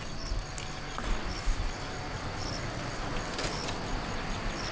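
Road traffic going by on the road nearby: a steady rushing noise with a low rumble.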